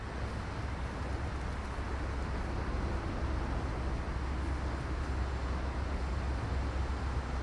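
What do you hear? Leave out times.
BNSF intermodal train passing at speed: a steady clatter of wheels over the rail joints that thins out as the last car goes by. After a sudden cut, a low steady rumble.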